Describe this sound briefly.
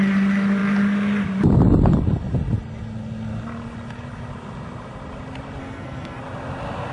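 Rally car engines at full throttle on a gravel stage: one car comes closer and louder.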